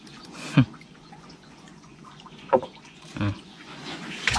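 Light water dripping and small splashes as a hand dips over the side of a small wooden canoe, with a few scattered short splashes and a livelier cluster near the end.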